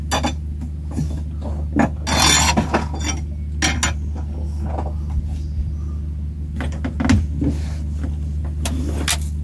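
Scattered knocks, clicks and rubs from handling fishing gear in a small boat, the longest a rasping rub about two and a half seconds in, over a steady low hum.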